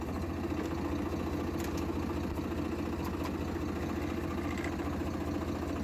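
Swaraj 855 FE tractor's three-cylinder diesel engine idling steadily, heard from the driver's seat.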